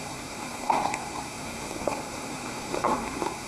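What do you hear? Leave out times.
Dog gnawing a bone.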